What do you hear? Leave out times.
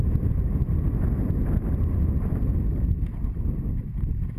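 Wind buffeting the camera microphone, mixed with tyre noise and rattles from a mountain bike riding fast down a dry dirt trail.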